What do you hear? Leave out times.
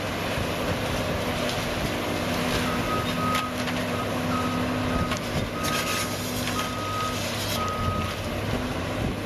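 Caterpillar 320C hydraulic excavator's diesel engine running steadily under load while it demolishes a brick house, with crunching and clattering of breaking debris.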